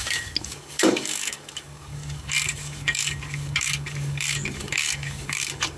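Hand ratchet with a 13 mm socket loosening the battery-cable nut on a starter solenoid: one louder click about a second in, then a run of faint ratchet clicks, a few strokes each second.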